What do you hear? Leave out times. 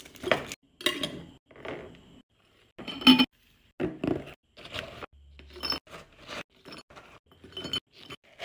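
Individually wrapped candies being handled and dropped into glass jars: plastic wrappers crinkling and rustling, with irregular clinks of candy and metal screw lids against the glass.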